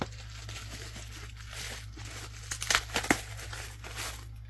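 Plastic shipping bag crinkling and rustling as it is handled and pulled at, with sharp crackles, the loudest two about two and a half seconds in.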